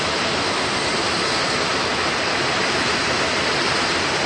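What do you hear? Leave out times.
Steady rushing noise with no clear rhythm, and a faint steady hum joining late on.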